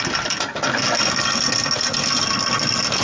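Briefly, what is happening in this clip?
Loaded steel yard cart rolling across asphalt on its pneumatic wheels and small swivel casters.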